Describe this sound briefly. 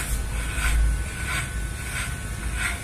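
Hair being cut close to the head.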